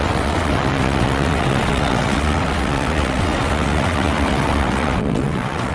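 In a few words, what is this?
diesel locomotive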